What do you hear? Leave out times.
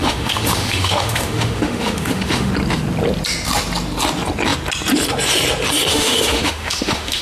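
Close-up chewing and mouth sounds of a man eating rice and pork curry with his hand, biting into a raw green chilli: a steady run of small wet smacks and clicks.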